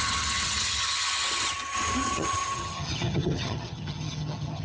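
DeWalt track saw cutting through an oak-veneered board: a steady hiss that stops about 1.5 s in. Near the end come faint clicks and knocks of thin oak strips and bar clamps being handled on a workbench.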